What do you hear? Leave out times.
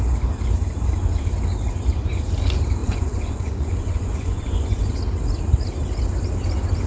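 Birds chirping and insects calling over a steady low rumble.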